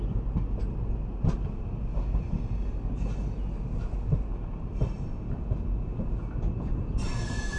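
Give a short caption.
Passenger train running, heard from aboard: a steady low rumble with irregular knocks of the wheels over the rails.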